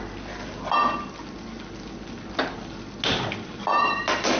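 A stainless-steel bowl clinks against the gas stove's burner grate as it is set down: several sharp metallic knocks that ring briefly, the loudest about three seconds in. Under the knocks, semolina sizzles faintly as it roasts in ghee.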